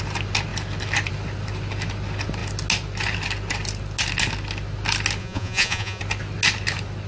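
Thin dry pretzel sticks clicking against a hard plastic lunchbox tray and snapping as they are broken to fit, a run of light irregular taps with a few sharper cracks.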